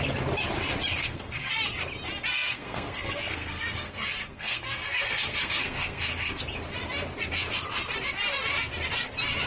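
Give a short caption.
Zebra finches calling over and over, a busy stream of short, arching chirps, with some wing flutter.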